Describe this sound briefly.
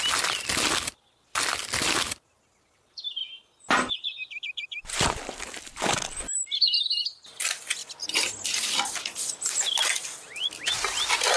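Miniature model-building sounds in short separate bursts with abrupt cuts: scraping and rustling as a thin sheet is handled and a tiny trowel works wet cement in a small tin bucket. Birds chirp between the bursts.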